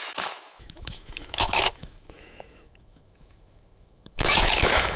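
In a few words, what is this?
rifle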